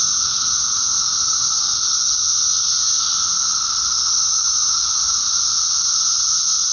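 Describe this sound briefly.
Chorus of thousands of 17-year periodical cicadas singing together: a steady, eerie drone made of a high hissing whine over a lower, steadier tone.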